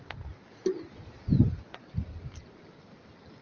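A river rushing steadily over rocks, with a few sharp knocks and low thumps as a cast net and a plastic bucket are handled at the water's edge, the loudest thump nearly one and a half seconds in. There are brief voice sounds at the start and about half a second in.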